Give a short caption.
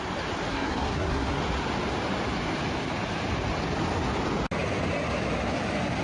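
Steady rush of ocean surf breaking on a sandy beach.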